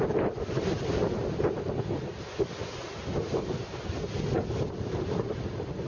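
Wind buffeting the camera's microphone outdoors, a loud, uneven rushing that comes and goes in gusts.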